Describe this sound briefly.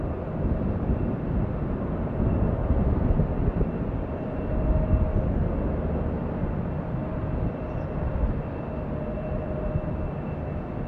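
Jet engines of a Boeing 747-400F on final approach: a steady rushing drone with a thin high whine, swelling somewhat louder as the aircraft nears.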